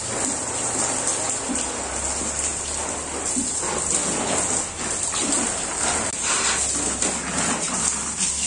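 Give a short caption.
Water spraying from a garden hose onto leafy plants.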